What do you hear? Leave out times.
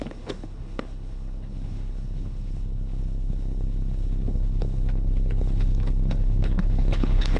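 A low, steady droning hum made of several even tones, slowly growing louder.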